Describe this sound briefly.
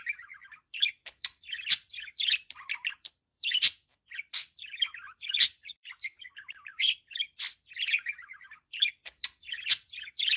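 Budgerigar warbling: a continuous chatter of chirps, squeaks and sharp clicks.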